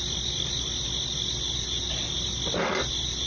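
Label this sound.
insects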